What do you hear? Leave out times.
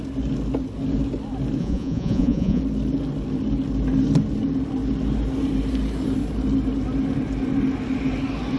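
Motorcycle engine running at a steady cruising speed under continuous wind and road rumble.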